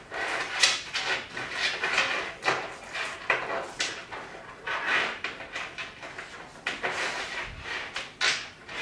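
Bicycle chain clinking and rattling in irregular bursts as it is handled and routed by hand.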